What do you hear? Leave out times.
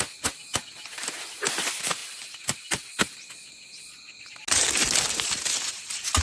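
A blade chopping at sugarcane stalks near their base.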